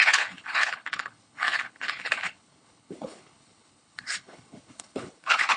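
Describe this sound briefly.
Edge of a painting spatula scraping lines through wet acrylic paint on canvas.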